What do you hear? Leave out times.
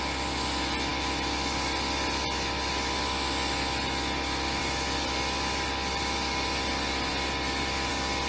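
HVLP spray gun hissing steadily as it sprays pre-catalyzed lacquer, over the constant drone of its air supply.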